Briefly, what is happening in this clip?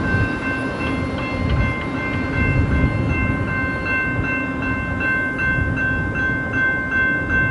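Double-stack intermodal well cars rolling past on steel wheels.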